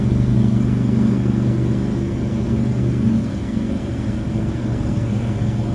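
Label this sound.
engine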